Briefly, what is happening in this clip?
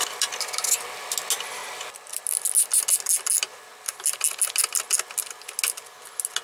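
Hands handling wires and small parts in a power tool's plastic housing: scattered light clicks, taps and rubbing.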